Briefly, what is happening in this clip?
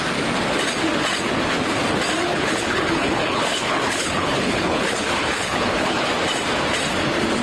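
Freight train of double-stack container cars and autorack cars rolling past close by: a steady, loud rumble and clatter of steel wheels on the rails, with a regular clickety-clack.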